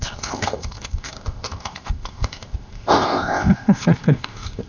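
Rapid, irregular ticking of a baitcasting reel being cranked while a surface lure is worked, with a short burst of louder, rougher sound about three seconds in.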